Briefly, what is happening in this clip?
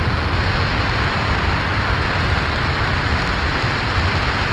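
RS-25 liquid-hydrogen/liquid-oxygen rocket engine running steadily during a static hot-fire test: a continuous, even rush of noise over a deep low rumble, with no change in level.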